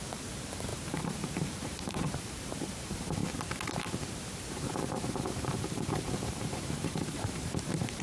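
Dwarf hamster gnawing a shelled peanut: irregular small crunching clicks, with a few sharper clicks about two and three and a half seconds in and a denser run of softer ones near the end.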